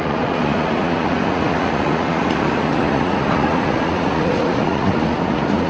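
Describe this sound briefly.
Loud, dense industrial din of port cargo-handling machinery working.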